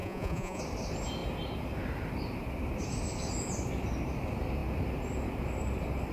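Outdoor lakeside ambience: a steady low background rumble with faint, short bird chirps now and then.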